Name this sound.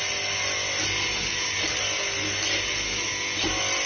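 mortiser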